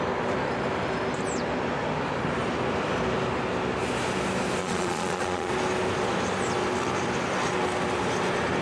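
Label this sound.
jet engine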